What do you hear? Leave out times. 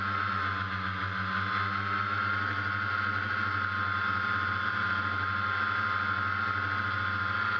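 DJI Phantom quadcopter's electric motors and propellers running in flight: a loud, steady whine that wavers slightly in pitch.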